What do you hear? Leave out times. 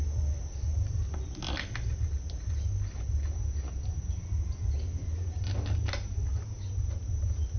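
A few light clicks and knocks of bolts and metal parts being handled on a hydraulic pump.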